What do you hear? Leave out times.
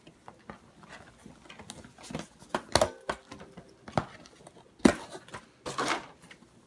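Toy packaging handled as a satin apron is pulled free of its cardboard backing.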